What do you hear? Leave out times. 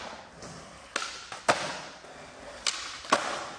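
Skateboard on smooth indoor concrete: wheels rolling, with more than a dozen sharp cracks of the tail popping and the board landing or slapping the floor during flip tricks, echoing in a large hall.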